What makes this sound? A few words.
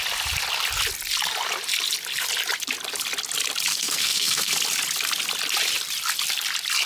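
pouring water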